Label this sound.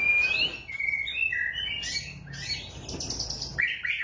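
songbird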